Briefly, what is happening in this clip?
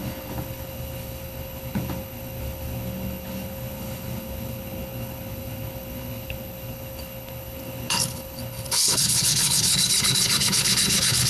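Carbon-steel blade of a honyaki yanagiba being rubbed back and forth on a slurry-covered green whetstone: a steady gritty scraping as the face of the blade is ground flat.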